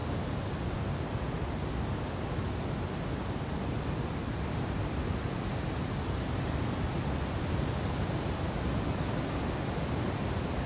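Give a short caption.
Steady rush of river water spilling over a dam's low weir and stepped fishway.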